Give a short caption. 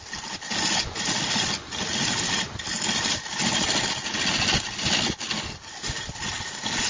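A turning tool cutting into a segmented wood blank spinning on a wood lathe, with the lathe running: a continuous rough shaving and scraping noise full of short knocks.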